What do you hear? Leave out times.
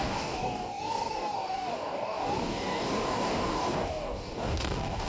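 FPV racing quadcopter's brushless motors and propellers whining, heard from the onboard camera, with the pitch sliding up and down as the throttle changes.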